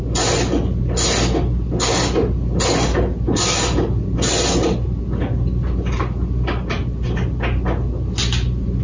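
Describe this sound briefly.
Hand ratchet wrench backing out bolts on a Jeep Wrangler's windshield pillar.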